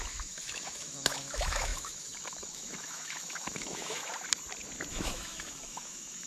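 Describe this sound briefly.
Steady high-pitched drone of insects in the surrounding rainforest.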